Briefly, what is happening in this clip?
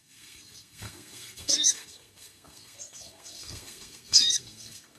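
A caged sogon songbird singing.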